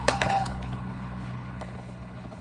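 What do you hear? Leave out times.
Skateboard popping and landing a flip trick on asphalt: a few sharp wooden clacks.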